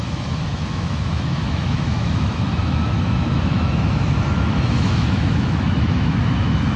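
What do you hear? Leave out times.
Twin-engine widebody cargo jet's turbofans: a steady lower run.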